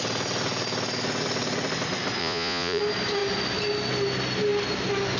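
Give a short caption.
Jackhammer breaking up the concrete top of a wall: a loud, steady, continuous hammering with thin high ringing tones over it, one slowly falling in pitch.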